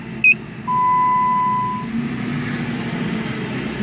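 Handheld automotive scan tool beeping as its code-erase command is run: a short high blip as the touchscreen is tapped, then a steady single-tone beep lasting about a second. Under it runs a constant low hum.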